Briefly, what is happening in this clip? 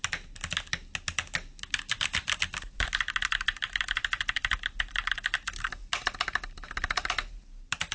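Fast typing on a stock Keychron C1 mechanical keyboard with Gateron Red linear switches: a dense run of key clacks, the board not yet sound-dampened.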